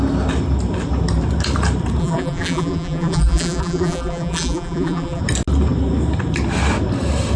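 Chewing and slurping of buff chowmein noodles, with many short sharp clicks scattered throughout from forks on plates and smacking mouths.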